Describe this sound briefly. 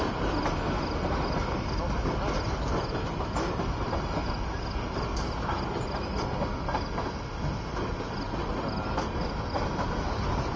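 Freight train of loaded sand gondola cars rolling past close by: a steady, loud rumble of steel wheels on rail, with clicking over the rail joints and some thin wheel squeal.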